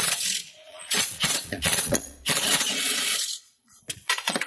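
Hand ratchet on a long socket extension clicking in quick runs as a 14 mm driveshaft centre-bearing bracket bolt is undone, with metallic clinks of the tool. A denser run of clicking comes about two and a half seconds in, then a few scattered clicks near the end.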